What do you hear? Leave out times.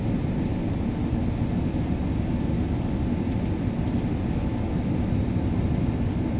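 Steady cabin noise of an Airbus A380 climbing after takeoff: its jet engines and the rush of air heard from inside, a deep even rumble with a faint steady hum.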